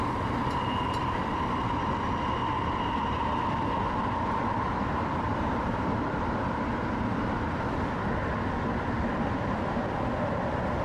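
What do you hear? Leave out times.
Tsukuba Express TX-2000 series electric train running at speed, heard from inside the front of the train.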